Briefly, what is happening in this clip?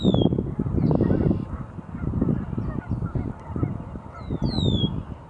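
A dense, steady chorus of waterfowl calling from the marsh.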